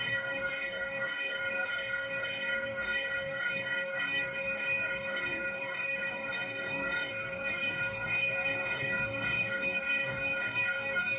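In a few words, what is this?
crossing bell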